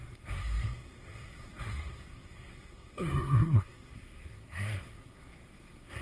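Hard, rhythmic breathing of a rider going through deep powder snow, a puff about every second with a low thump of wind or snow on the helmet microphone. About three and a half seconds in there is a short voiced cry falling in pitch.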